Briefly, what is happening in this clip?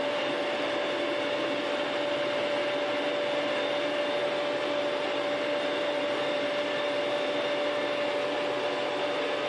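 New Holland TD100D tractor's diesel engine running steadily under way at road speed, heard from inside the cab: an even drone with a steady whine held at one pitch.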